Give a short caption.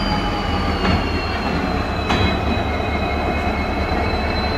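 EMD WDG4 diesel locomotive's two-stroke V16 engine running with a steady low rumble, under a high whine that drifts slowly in pitch.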